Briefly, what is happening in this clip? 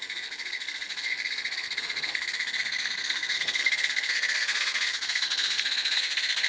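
Roundhouse 16 mm-scale live-steam narrow-gauge locomotive chuffing through its chuff pipe as it runs past, with a hissing exhaust.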